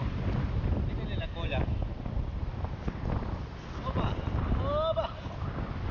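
Wind buffeting the microphone: a steady low rumble, with brief snatches of voices.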